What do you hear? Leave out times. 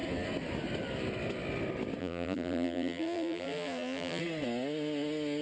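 Honda motocross dirt bike engine ridden hard, its pitch rising and falling again and again with throttle and gear changes, with brief drops when the throttle is closed.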